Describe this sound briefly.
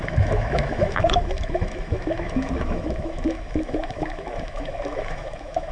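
Muffled underwater water sound heard through a GoPro camera's waterproof housing.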